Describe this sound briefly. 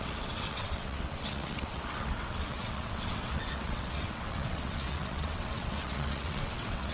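Freight train boxcars and gondolas rolling past: a steady rumble of steel wheels on rail with occasional clanks.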